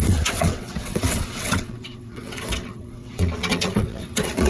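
Scattered knocks and clicks from handling things under a cabinet, with a quieter pause in the middle.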